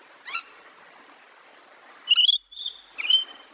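Rainbow lorikeet calling: one short high chirp just under half a second in, then three quick, loud, shrill chirps near the end, the first of them the loudest.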